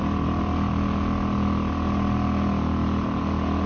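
Suzuki outboard motor on a kayak running steadily at speed, with the rush of water from its wake.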